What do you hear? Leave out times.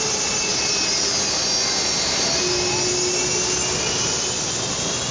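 Steady, loud jet turbine noise with whining tones that slowly rise and fall.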